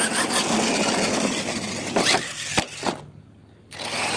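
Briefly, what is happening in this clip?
Losi LMT radio-controlled monster truck running on a 2S battery: its electric motor and drivetrain whine, rising and falling in pitch as the throttle is worked, in several runs broken by short pauses, with tyre and chassis noise from the dirt track.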